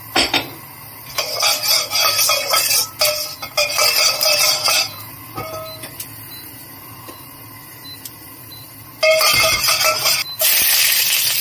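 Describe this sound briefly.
Metal spatula scraping and clinking in an iron wok as lard melts.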